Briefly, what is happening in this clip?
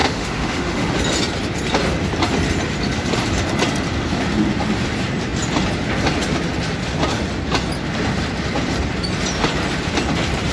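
Freight train of bogie oil tank wagons rolling past at close range: a steady rumble of steel wheels on rail, with frequent irregular clicks and clacks as the wheels run over the rail joints.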